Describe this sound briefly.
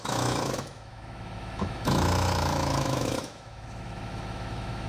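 Pneumatic hand tool hammering on a suspension part held in a bench vise, run in bursts: a quick string of short bursts.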